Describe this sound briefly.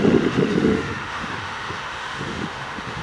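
Kubota M6040SU tractors' diesel engines running under load as their front blades push soil.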